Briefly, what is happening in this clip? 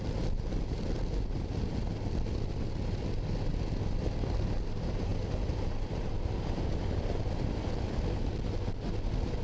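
Touring motorcycle riding at road speed: a loud, steady rush of wind buffeting the microphone over the drone of the engine.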